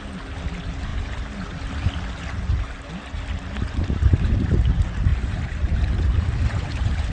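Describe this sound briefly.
Wind buffeting the microphone with a low rumble over small waves lapping against a muddy, rocky riverbank.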